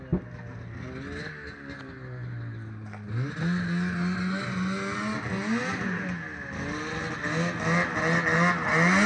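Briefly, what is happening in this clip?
Snowmobile engine revving hard and easing off again and again as the sled spins donuts on packed snow, its pitch swinging up and down. It settles back to a steadier, lower running note between two long spells of high revving.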